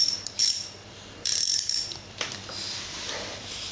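Ratchet wrench being worked back and forth, its pawl clicking in a few short rasping bursts, the strongest in the first two seconds.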